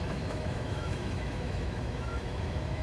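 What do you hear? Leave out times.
Covered hopper cars of a grain train rolling past on the rails: a steady, loud rumble of steel wheels on track with light clatter.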